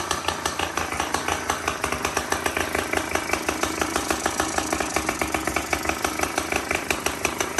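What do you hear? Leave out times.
1980s 3 hp Gamefisher two-stroke outboard starting at once and running out of the water on a stand, with a rapid, even firing rhythm.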